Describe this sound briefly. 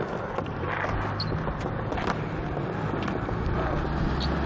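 Skateboard wheels rolling over smooth concrete.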